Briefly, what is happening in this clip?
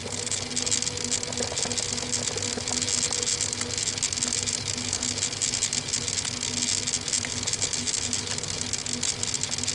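Steady fine crackling patter over a hiss, with a low steady hum underneath, picked up by the microphone of a nest-box webcam.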